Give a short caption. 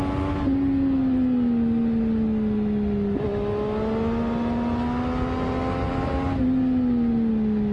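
Triumph Street Triple 675's inline three-cylinder engine through an Arrow 3-2 exhaust with dB-killer, heard from the rider's seat while riding.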